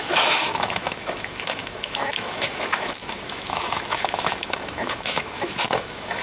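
Newborn puppies suckling and shuffling against their mother while she licks them: irregular soft smacks, clicks and rustling on the blanket, with one sharper click about five and a half seconds in.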